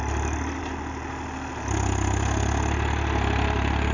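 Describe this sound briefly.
Massey Ferguson tractor's diesel engine running as it drives over a heap of paddy straw to thresh the rice.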